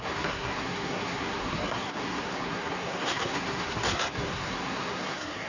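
Floodwater rushing steadily in a swollen river, with a few brief clicks about two, three and four seconds in.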